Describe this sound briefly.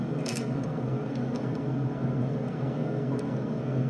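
Small plastic toy car and its plastic pieces being handled: scattered faint clicks and rustles.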